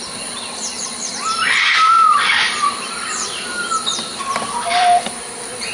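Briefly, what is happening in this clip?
Rainforest chorus of many birds chirping and calling over a steady high insect drone.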